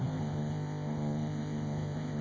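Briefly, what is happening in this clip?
Electric motor of the truck's wheelchair-loading equipment running with a steady hum.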